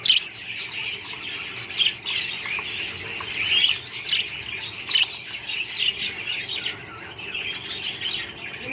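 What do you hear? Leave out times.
Budgerigars chirping continuously, many short high calls overlapping in a steady chatter.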